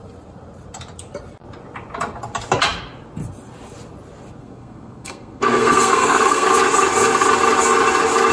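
A few knocks and clatters, then an electric bowl-lift stand mixer's motor running steadily for about three seconds and stopping suddenly as it creams shortening with brown and white sugar.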